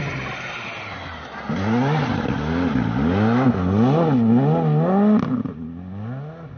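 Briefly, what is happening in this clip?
Skoda Fabia R5 rally car's turbocharged four-cylinder engine revving hard, its pitch rising and falling quickly as the throttle is worked and gears change.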